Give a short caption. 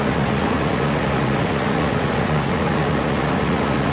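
A few sharp metallic clanks.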